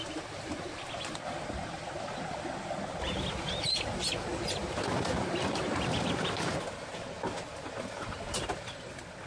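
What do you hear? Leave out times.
Scattered light knocks and clatter of bamboo poles being handled and carried.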